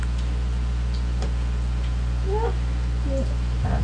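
Steady low electrical hum, with two faint, short, pitched sounds in the second half.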